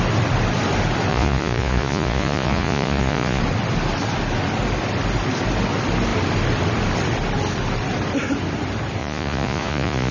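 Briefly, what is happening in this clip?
Water rushing through a concrete storm sewer tunnel: a steady, loud wash of noise that doesn't let up.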